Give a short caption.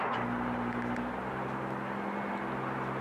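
A steady low engine hum, as of an idling vehicle.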